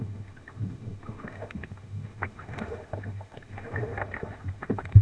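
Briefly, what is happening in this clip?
Kayak paddling: the double-bladed paddle dipping and splashing in calm lake water on alternating sides.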